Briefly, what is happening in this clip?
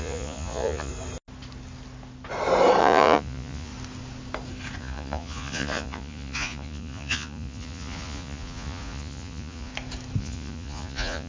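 Wooden spoon stirring mashed peaches in syrup in a saucepan, with many light taps and scrapes against the pan.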